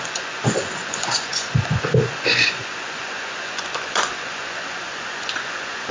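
Scattered computer keyboard keystrokes and mouse clicks as AutoCAD commands are entered and undone, with quiet gaps between them; the sharpest click comes about four seconds in.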